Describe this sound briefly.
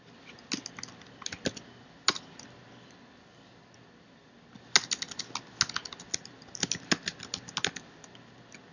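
Computer keyboard typing in quick runs of keystrokes.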